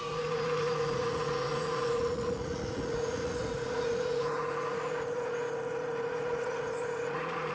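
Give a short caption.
Bandsaw running and cutting an end-grain wooden block, a steady mechanical whine with several held tones.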